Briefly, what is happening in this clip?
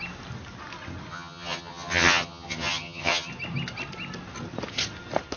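A small bird singing two quick runs of rapid, repeated high chirps, with a few faint knocks and clicks in between.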